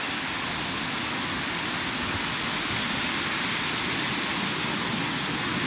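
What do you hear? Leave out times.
Water rushing over a low concrete weir in a dense, even wash of noise.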